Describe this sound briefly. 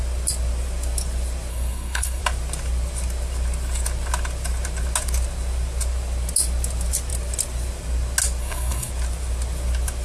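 Scattered small sharp clicks and ticks of a precision screwdriver working screws out of an opened Blackmagic Pocket 6K camera body while the housing is handled, with a few louder clicks, over a steady low hum.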